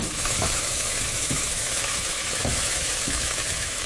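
Chopped fennel and onion sizzling steadily as they fry in olive oil in a pan, with a spatula knocking and scraping against the pan about six times as the vegetables are stirred.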